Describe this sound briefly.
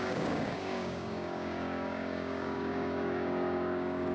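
Drag race cars at the starting line.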